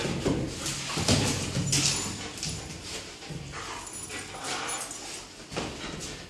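Six-month-old Belgian Malinois puppy whining and giving short barks while it bites and tugs on a training rag. Its claws scuffle and scrabble on the tiled floor as it lunges.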